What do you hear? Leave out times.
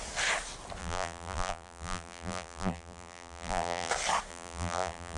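Bare hands mashing and kneading a sticky peanut butter, powdered sugar and butter mixture in a bowl: irregular squishing and rubbing noises with small clicks.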